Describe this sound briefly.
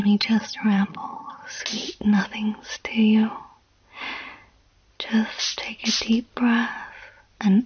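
Only speech.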